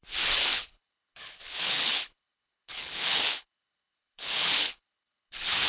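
Push broom sweeping a parquet floor: five brushing strokes of the bristles, each under a second, about a second apart, with silence between them.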